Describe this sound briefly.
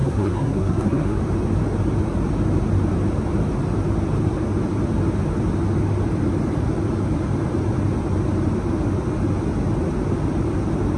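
Steady cabin roar of an Airbus A330-300 airliner in cruise.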